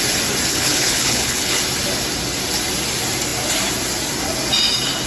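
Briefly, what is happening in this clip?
Chicken sizzling on a hot teppanyaki griddle, a steady hiss over a low hum, with a metal spatula clinking and scraping against the steel a few times.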